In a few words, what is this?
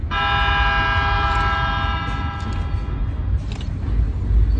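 train horn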